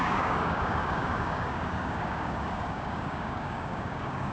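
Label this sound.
traffic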